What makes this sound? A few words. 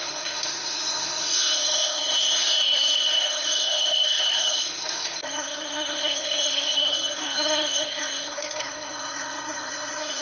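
woodworking machine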